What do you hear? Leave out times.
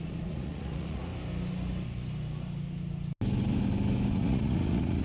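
Small underbone motorbike engine.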